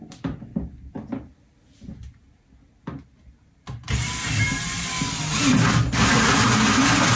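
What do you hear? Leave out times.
A few light clicks and knocks.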